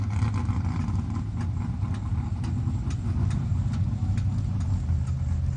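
Low, steady engine rumble of classic cars rolling slowly past at close range: a 1957 Chevrolet two-door station wagon drives by and pulls away while an El Camino moves up behind it.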